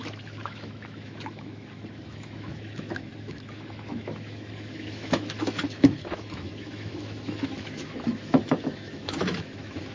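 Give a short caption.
Water trickling and splashing over a steady low hum.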